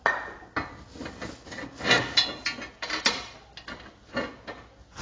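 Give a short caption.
Steel log-grapple parts knocking and clanking as they are handled on a wooden workbench.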